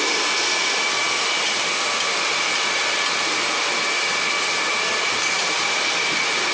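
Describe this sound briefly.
Steady machinery noise: an even hiss with a steady high whine running through it.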